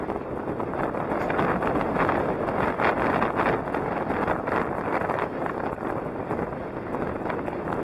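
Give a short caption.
Wind buffeting the microphone and mountain-bike tyres rolling over a dirt and gravel trail, a loud, uneven rushing noise.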